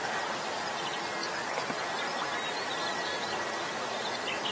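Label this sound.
songbird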